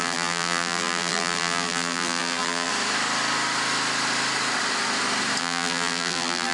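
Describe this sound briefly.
Husqvarna YTH2448 riding lawn tractor's engine running steadily soon after a cold start while the tractor is driven.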